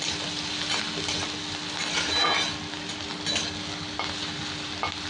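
Chopped onion sizzling in hot oil in a kadai, being fried toward browning, while a metal spatula scrapes and stirs it around the pan. The spatula gives several scraping strokes, then two light sharp taps in the second half.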